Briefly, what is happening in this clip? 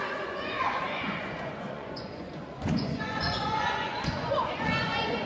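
A basketball bouncing on a wooden gym floor during play: a few separate thumps.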